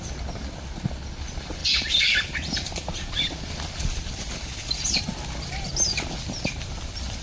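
A troop of rhesus macaques crowding around for food: two short, sharp high-pitched calls about two seconds in, and a few fainter squeaks a little later, over low rustling and shuffling.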